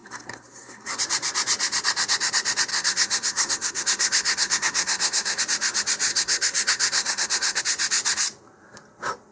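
100-grit sandpaper on a wooden sanding block, rubbed in fast, even back-and-forth strokes along the edge of a basswood fin to round its leading edge. The strokes start about a second in, after a brief pause, and stop near the end, followed by a single light tap.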